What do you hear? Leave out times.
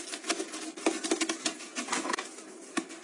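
Disposable toilet-brush head scrubbing inside a toilet bowl: many short scrapes and splashes.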